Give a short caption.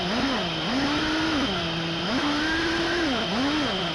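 SH PT21-P3 nitro glow engine (3.48 cc two-stroke) on a 1/8 buggy, revving up and down again and again as the car is driven.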